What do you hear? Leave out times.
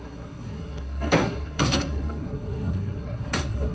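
Metal baking trays being handled and slid into a tray rack.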